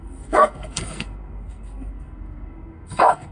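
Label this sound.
dog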